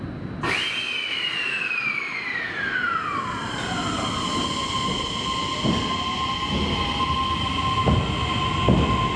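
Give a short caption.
E131-1000 series electric train pulling out.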